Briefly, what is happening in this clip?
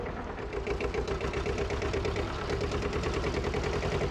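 Lanz Alldog A 1806's two-cylinder diesel engine pulling the tractor along.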